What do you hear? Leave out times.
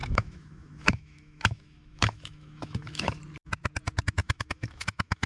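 A Fiskars hatchet striking and splitting firewood on a stump chopping block: sharp, irregular knocks and cracks of wood splitting.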